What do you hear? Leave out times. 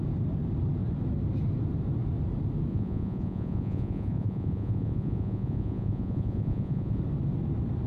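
Steady low-pitched cabin noise of a jet airliner on approach to landing, the hum of its engines and the rush of air around the fuselage, heard from inside the cabin.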